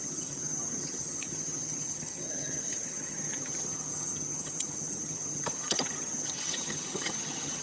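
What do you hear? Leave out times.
Insects trilling steadily in two high, even tones over faint low background noise.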